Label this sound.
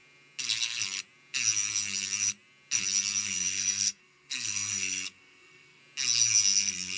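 rotary tool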